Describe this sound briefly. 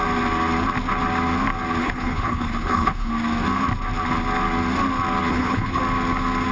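Mercury Optimax Pro XS 200 two-stroke V6 outboard running flat out, heard close up.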